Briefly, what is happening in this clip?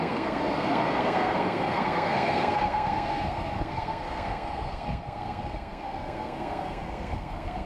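Jet airliner engines running: a loud, steady rush of noise with a faint high whine.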